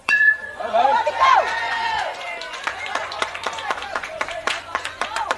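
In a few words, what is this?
bat and crowd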